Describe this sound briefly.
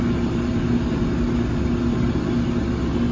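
2001 York 2-ton air conditioner running steadily: a constant hum from the unit under the even rush of its fan.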